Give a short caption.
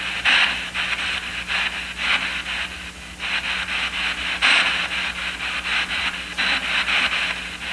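P-SB7 Spirit Box sweeping through the FM radio band, played through a small Blackstar amplifier: hissing static chopped into rapid short fragments, with a few louder bursts of noise.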